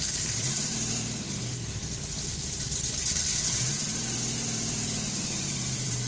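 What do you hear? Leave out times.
Supercharged small-block Chevy V8 in a pro-street Nova cold-starting: after a single knock.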